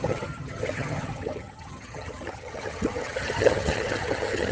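Lake water lapping and trickling against a shoreline rock in small, irregular splashes.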